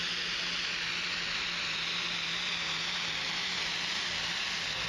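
Diesel pulling tractor running flat out under load down the track, a dense loud hiss over one steady engine note that sags slightly near the end.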